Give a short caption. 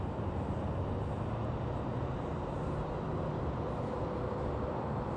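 Steady wind rumbling across the microphone of an action camera on an open-air drop-tower seat. It is a low, even rush with no breaks.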